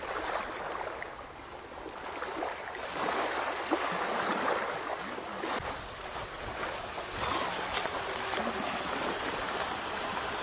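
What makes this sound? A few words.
waves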